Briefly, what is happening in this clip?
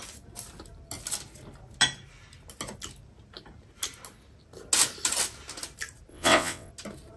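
Metal chopsticks clicking and scraping against a glass bowl and a foil tray, picking up the last scraps of noodles, with close-up chewing between the strokes.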